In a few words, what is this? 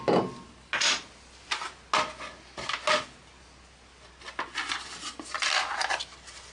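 metal clinking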